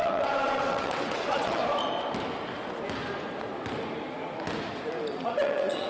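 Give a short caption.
A basketball dribbled on a hardwood gym floor during play, with players' voices and shouts carrying through the reverberant hall.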